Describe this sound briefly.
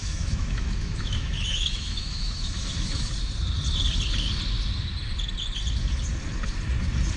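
Electric go-kart's tyres squealing in repeated short bursts as it slides through corners, over a steady low rumble of the kart at speed.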